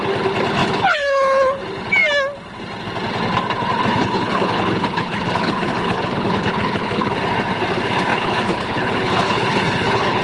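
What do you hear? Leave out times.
A railroad motorcar's horn sounds two long blasts, a short one and a long one, the grade-crossing signal, each blast sliding down to a steady note.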